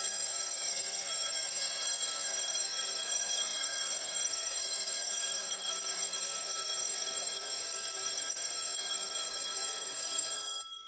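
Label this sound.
alarm clock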